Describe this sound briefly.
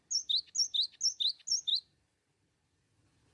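Cinereous tit (gelatik batu) singing.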